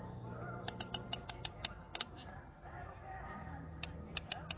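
Fishing reel on a bottom rod clicking as it is handled, in two quick runs of sharp clicks about two seconds apart, over a faint low hum.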